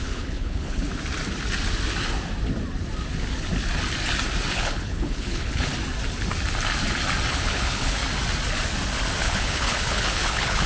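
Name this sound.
running water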